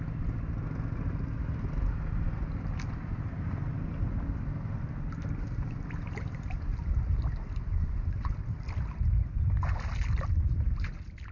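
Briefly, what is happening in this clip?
Wind rumbling on the microphone over water.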